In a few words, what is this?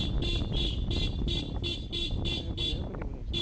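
vehicle horn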